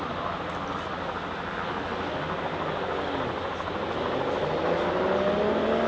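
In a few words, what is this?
race car engine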